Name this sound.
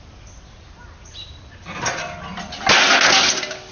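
static noise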